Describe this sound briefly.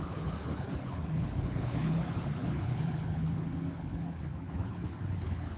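A vehicle engine running.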